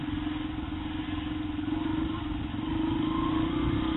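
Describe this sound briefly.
Yamaha TT-R125 trail bike's small single-cylinder four-stroke engine running under the rider, its pitch rising and falling with the throttle along the dirt trail.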